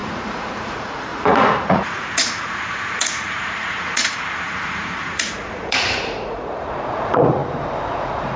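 Screws dropping one by one into a steel parts tray: about seven sharp metallic clicks and clinks spread over a few seconds, several with a short bright ring. Near the end comes one louder, duller knock, a screwdriver set down on the wooden top.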